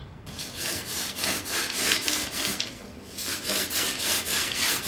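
Hand saw cutting through wood in quick back-and-forth rasping strokes, starting about half a second in and pausing briefly about three seconds in before carrying on.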